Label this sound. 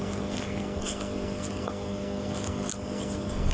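zipper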